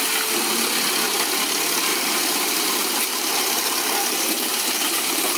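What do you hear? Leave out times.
Albach Diamant 2000 mobile wood chipper running steadily under load as its loader crane feeds whole tree tops into the infeed. The engine and chipping noise is continuous, with no clear breaks.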